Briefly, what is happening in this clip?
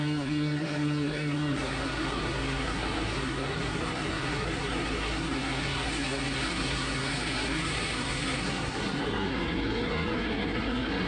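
Hustler Surfer Pro stand-on mower's engine running steadily while mowing grass, with a fast pulsing beat.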